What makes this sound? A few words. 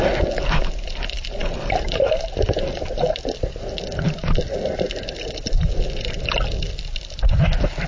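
water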